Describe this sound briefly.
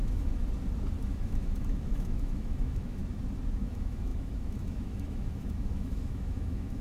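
Steady low rumble of a car driving, heard from inside the cabin.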